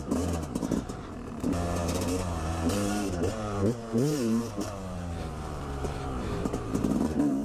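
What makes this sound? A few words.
dirt bike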